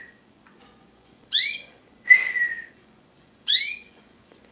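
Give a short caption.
A person whistling back and forth with small caged birds.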